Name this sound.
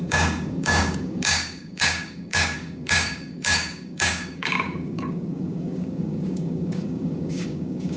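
hammer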